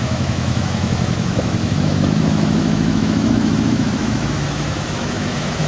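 A minivan and then a pickup truck driving slowly through deep flood water. Their engines hum, swelling about two and a half seconds in, over a steady wash of moving water.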